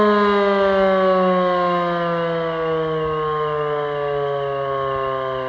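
E57 electromechanical civil-defence siren winding down at the end of a fire-brigade alarm, its pitch falling slowly and its sound fading as the rotor slows.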